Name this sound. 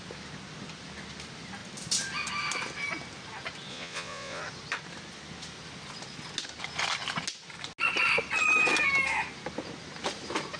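rooster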